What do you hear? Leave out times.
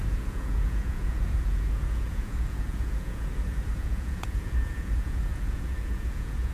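A steady low outdoor rumble.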